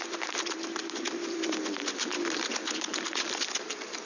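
A small hand tool striking and scraping at snow-covered grass, twigs and ground in quick irregular clicks and knocks, with a faint wavering hum underneath.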